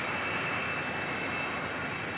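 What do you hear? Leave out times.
Boeing 767-300ER's jet engines running at taxi power: a steady rush with a faint high whine.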